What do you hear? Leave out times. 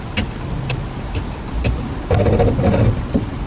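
A screwdriver and a thin steel blade scraping and clicking against the rusty head of an old spiral jack as they pry at the ring around its screw opening.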